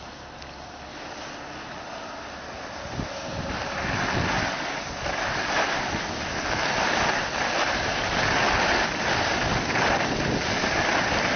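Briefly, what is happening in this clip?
Wind rushing over the microphone of a camera moving down a ski slope, mixed with the hiss of skis sliding on snow.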